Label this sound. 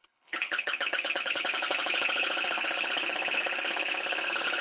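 flame licker engine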